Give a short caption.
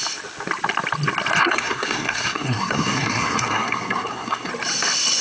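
Scuba regulator breathing heard underwater: hissing inhalations through the demand valve alternating with bubbling exhalations, about three breaths in a steady rhythm.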